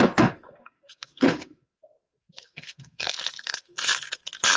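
A few sharp knocks in the first second and a half, then a foil trading-card pack being torn open, its wrapper crinkling in short bursts.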